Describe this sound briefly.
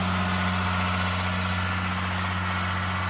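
School bus engine running as the bus drives away, a steady low drone that slowly gets quieter.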